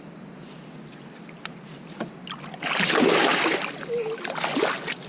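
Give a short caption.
Hooked lingcod thrashing at the surface beside a kayak.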